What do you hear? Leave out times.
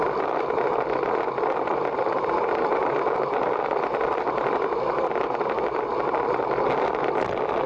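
Steady rush of wind noise with road noise beneath, unchanging throughout, as heard at speed on a moving bicycle.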